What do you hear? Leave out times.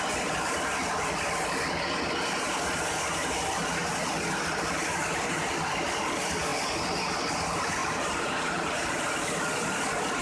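Steady, loud din of a large ship's diesel engine running in its engine room: a dense mechanical noise with a few faint steady hums, unchanging throughout.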